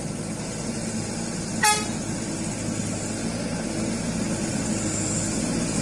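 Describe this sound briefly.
The diesel engine of a log-laden Mitsubishi Canter truck pulling up a hill, growing steadily louder as it approaches.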